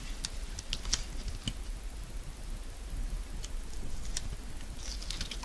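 Light ticks and soft crinkles of a clear acetate sheet and double-sided tape being handled and pressed down on cardstock, coming in a denser patch about three and a half seconds in, over a steady low hum.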